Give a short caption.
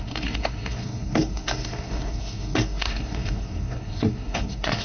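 Dyed gym chalk blocks snapping and crumbling in bare hands.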